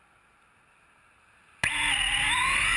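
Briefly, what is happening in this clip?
Novak Ballistic 8.5 brushless motor and drivetrain of a Losi XXX 2WD RC buggy, heard from on board. Its whine rises and falls in pitch as the buggy speeds up and slows, over the rolling noise of the tyres on asphalt.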